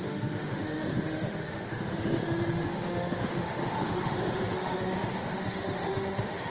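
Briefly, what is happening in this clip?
Passenger train coaches running past on the rails.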